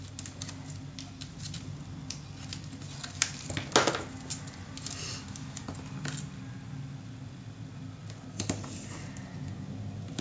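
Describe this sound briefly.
Paper and small crafting tools handled on a tabletop: scattered light taps, clicks and paper rustles, with a steady low hum underneath.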